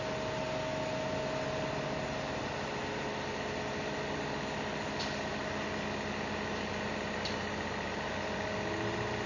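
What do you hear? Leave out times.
Heavy all-terrain crane's diesel engine running steadily at idle.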